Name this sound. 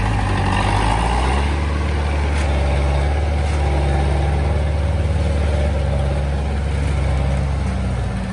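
tracked carrier engine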